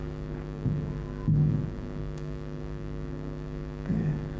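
Steady electrical mains hum with several evenly spaced tones, with a few brief soft low sounds about a second in and again near the end.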